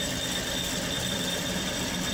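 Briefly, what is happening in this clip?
Wheat straw baling press running steadily, with a constant hum and whine.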